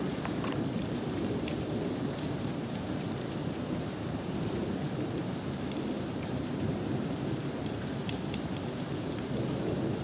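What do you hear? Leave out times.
Steady rain falling through a thunderstorm, with low thunder rumbling that swells and fades several times.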